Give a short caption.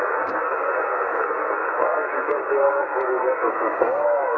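Weak single-sideband voice of a distant CB station on channel 27 coming through a Yaesu FT-450 transceiver, half buried in steady band hiss and squeezed into a narrow, tinny passband; the signal is weak.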